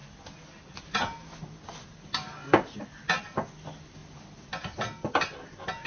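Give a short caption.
Old steering rack being worked loose by hand from under the car: scattered metallic clinks and knocks as the rack shifts against its mounts and the subframe, a few ringing briefly.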